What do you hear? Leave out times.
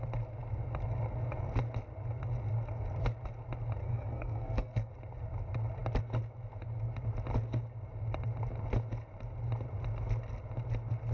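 Bicycle ride noise picked up by a handlebar-mounted GoPro in its case: a steady low rumble of tyres rolling on concrete.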